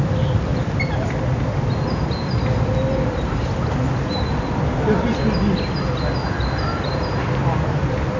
Parc des Arènes de Cimiez, Nice, France - Dog walkers and wood pigeons
Dog walkers talking to their dogs, wood pigeons talking to each other, children kicking footballs in the distance.
Recorded on Zoom H4n internal mics
14 March, 10:18